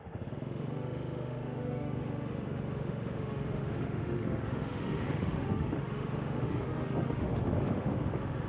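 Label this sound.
motorcycle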